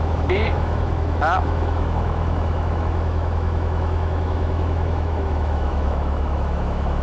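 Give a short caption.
Robin DR400 light aircraft's piston engine running at taxi power, heard inside the cockpit as a steady low drone.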